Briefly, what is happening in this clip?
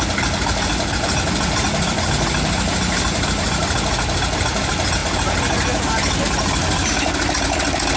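Tractor engine idling steadily.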